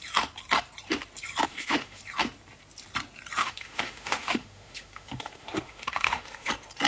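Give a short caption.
Crushed hard ice being chewed with the mouth close to the microphone.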